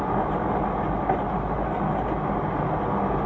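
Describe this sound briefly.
Log-hauling truck driving, its engine and body giving a steady, loud rumble heard from on board.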